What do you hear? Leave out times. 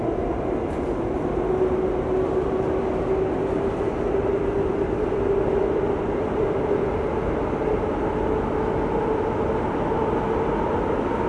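Subway train running, heard from inside the carriage.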